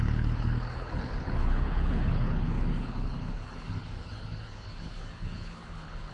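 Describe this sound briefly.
Street traffic.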